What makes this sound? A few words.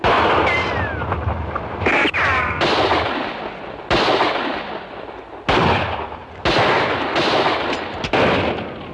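gunshot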